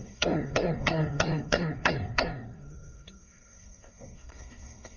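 Hand hammer striking steel at the Landcruiser's rear diff pinion nut, trying to loosen it: about seven sharp metallic blows, roughly three a second, each leaving a low ring, then one lighter tap.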